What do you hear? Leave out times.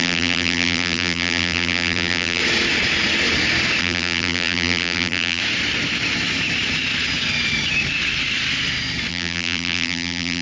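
Wind rushing over the camera microphone of a motorcycle at about 45 mph, with the motorcycle engine running underneath.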